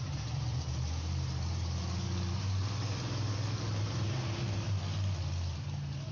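Monster truck engine running loud and steady, its pitch rising and falling a little as the driver works the throttle.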